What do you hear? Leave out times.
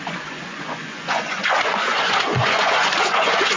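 Water splashing as a person swims and kicks through shallow muddy water.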